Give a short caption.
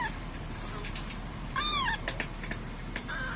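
A black kitten of nearly three weeks mewing in high, thin cries.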